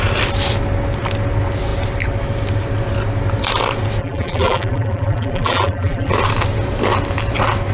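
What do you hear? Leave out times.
Crunchy tortilla chips being bitten and chewed close to the microphone, with irregular crunches throughout, over a faint steady hum.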